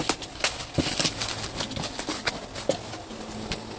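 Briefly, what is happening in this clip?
Plastic wrap and packing tape crinkling and ripping as they are cut with a utility knife and pulled off a cardboard box, in irregular sharp crackles.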